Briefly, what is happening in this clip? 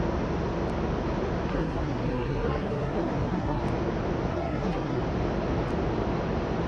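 Steady city night hum heard from high above the street: an even rushing noise of distant traffic and building machinery, with a faint low hum underneath.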